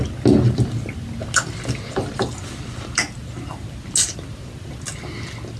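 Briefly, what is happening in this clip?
People drinking from bottles, with scattered mouth sounds and sharp clicks and knocks of the bottles being handled, over a faint low hum.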